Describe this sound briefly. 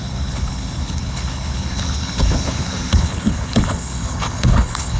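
Bare hands and feet thudding on an inflated air track during a tumbling pass: a round-off into back handsprings.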